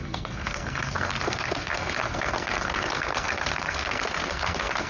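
Crowd applauding: a few scattered claps at first that quickly thicken into steady, full applause within about two seconds.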